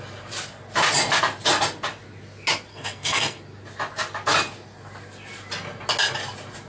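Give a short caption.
Kitchen clatter of dishes, pots and utensils being handled: irregular clinks and knocks.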